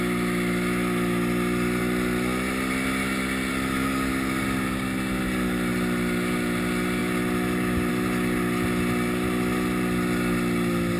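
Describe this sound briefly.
Yamaha snowmobile engine running under way, its pitch climbing and falling with the throttle.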